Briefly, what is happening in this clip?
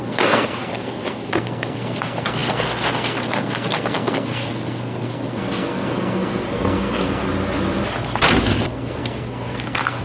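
Raw pork cuts, bagged and unbagged, handled on steel counters and in plastic tubs: several sharp thuds and knocks as the meat is set down and pressed, over a steady low hum.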